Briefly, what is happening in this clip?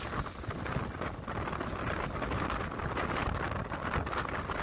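Strong wind buffeting the microphone over rough surf, with waves washing and breaking against a concrete pier wall.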